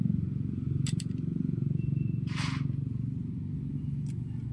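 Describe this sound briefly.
A steady low engine rumble, with scattered light clicks and clinks of small metal parts (bolts, washers, brackets) being handled over it, a few sharper clinks standing out.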